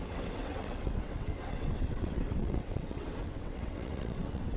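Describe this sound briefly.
Double-stack intermodal container cars of a freight train rolling past close by: a loud, steady rumble of steel wheels on rail with clickety-clack over the joints.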